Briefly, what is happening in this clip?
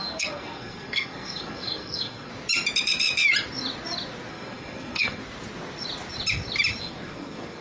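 Red-wattled lapwings calling: many short, high chirps come one after another.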